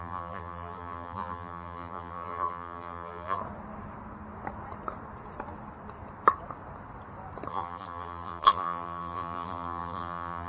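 Pickleball paddles striking a plastic ball during a rally: a string of sharp, short pocks, the loudest two about six and a half and nearly nine seconds in.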